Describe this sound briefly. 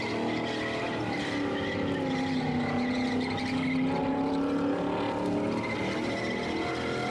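Holden Commodore V8 held at high revs in a burnout, its rear tyres spinning and squealing.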